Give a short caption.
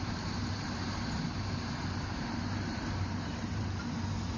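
Combine harvester running steadily while threshing pearl millet: a constant low engine hum under the even noise of the machinery.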